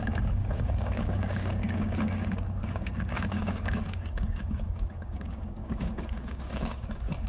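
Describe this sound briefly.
Wheels and frame of a collapsible wagon rattling as a dog pulls it over grass: a fast, continuous run of small clicks over a low rumble, growing fainter as the wagon moves away.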